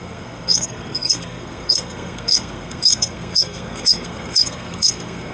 Sound effects > Objects / House appliances
forks scraping together. creepy sound